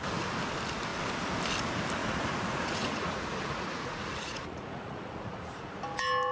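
Steady wash of surf on the shore. About six seconds in, a small metal bite bell clipped to the fishing rod tip rings out, struck twice in quick succession.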